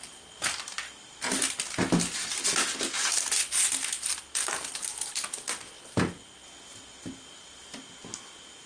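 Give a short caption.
A pair of boots and their plastic wrapping handled on a desk.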